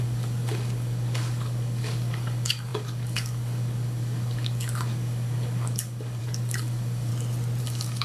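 Close-miked chewing of a chicken wing: scattered wet mouth clicks and smacks with a bite near the end, over a steady low hum.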